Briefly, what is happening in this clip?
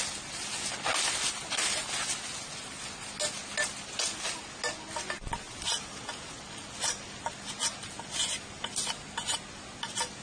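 A knife blade cutting and whittling a wooden stick by hand.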